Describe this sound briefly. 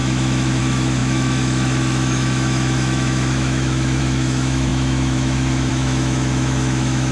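Kubota LX2610 compact tractor's diesel engine running steadily at a constant speed while it works its front loader.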